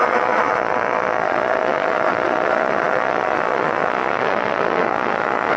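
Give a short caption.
Honda PA50II Hobbit moped's small two-stroke single-cylinder engine pulling away.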